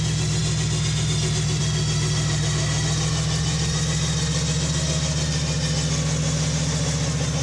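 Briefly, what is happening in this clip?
Jeep Grand Cherokee engine running at low revs as the lifted 4x4 crawls through a deep muddy rut, steady throughout with a faint wavering whine over it.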